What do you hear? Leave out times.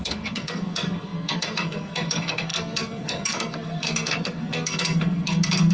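Rapid irregular clicking of a ratcheting wrench working back and forth as the motorcycle side-stand pivot bolt is tightened.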